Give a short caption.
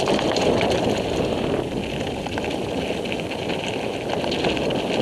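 Bicycle rolling down a dirt and gravel trail. Tyre noise and air rushing past the helmet-mounted camera, with scattered rattles and clicks.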